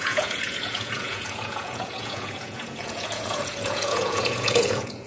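Water poured from a glass jug into a metal cooking pot, a steady splashing stream that grows quieter and stops about five seconds in.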